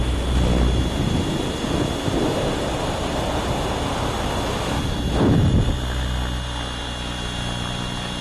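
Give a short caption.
Align T-Rex 700 radio-controlled helicopter in flight, heard from a camera mounted on it: a steady high whine over a low rotor hum, with wind rushing across the microphone in swells.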